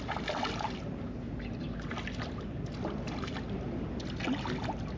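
Small waves lapping and trickling against harbour rocks in irregular splashes, over a steady low rumble.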